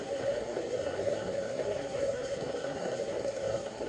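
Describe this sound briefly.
A 2003 washing-machine universal motor (1 HP, rated 220 V AC) running at high speed with no load on 12 V DC from a UPS battery, its armature and field wired in series. It gives a steady whir at an even pitch.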